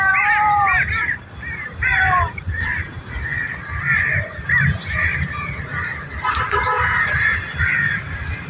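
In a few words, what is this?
crow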